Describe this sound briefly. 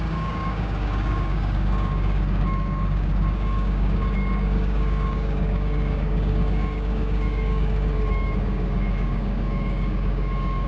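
Wheel loader's diesel engine running steadily as the machine manoeuvres, with its backup alarm beeping in a regular on-off pattern over the engine.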